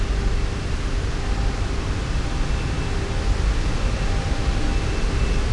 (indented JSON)
{
  "title": "Plänterwald, Berlin, Germany - wind, turning wheel",
  "date": "2015-09-06 17:13:00",
  "description": "Sonopoetic paths Berlin",
  "latitude": "52.49",
  "longitude": "13.49",
  "altitude": "33",
  "timezone": "Europe/Berlin"
}